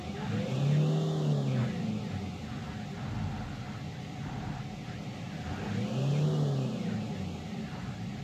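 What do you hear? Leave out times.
Hyundai Porter II's diesel engine heard from inside the cab.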